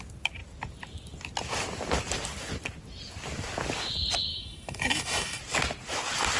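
Knife blade slid into a molded plastic belt sheath, seating with one sharp click about five seconds in. Soft rustling of clothing and a few small clicks come before it.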